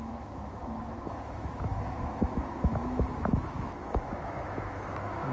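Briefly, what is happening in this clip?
Handling noise on a hand-held camera's microphone: scattered knocks and clicks over a low steady hum.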